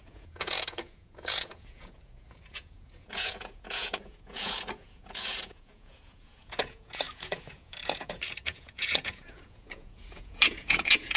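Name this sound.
hand tools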